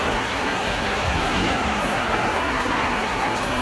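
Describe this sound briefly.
Steady road traffic noise on a city street.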